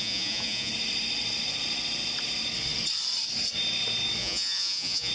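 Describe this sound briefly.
Scattered wooden knocks and clicks as a stop block, tape measure and C-clamp are set on a table-saw crosscut sled.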